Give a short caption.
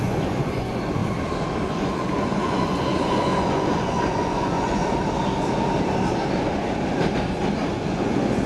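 Stockholm Metro C6 subway train running through a tunnel, heard from inside the car: a steady rumble of wheels on rail.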